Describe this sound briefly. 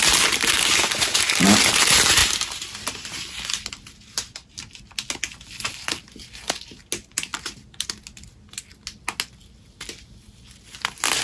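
Strip of thin plastic bags of diamond painting drills crinkling as it is handled.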